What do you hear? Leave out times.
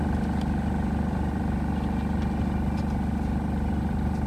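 An engine running steadily at one constant speed, an even low hum, with a few faint ticks over it.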